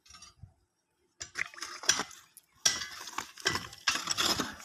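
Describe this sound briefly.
Handfuls of earth dropped onto a wrapped body in a grave land with two dull thuds.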